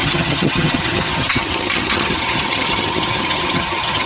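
Food processor motor running steadily, its blade chopping wild garlic leaves into pesto as olive oil is drizzled in through the feed tube; the motor stops suddenly at the very end.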